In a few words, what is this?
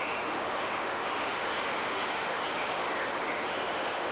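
wind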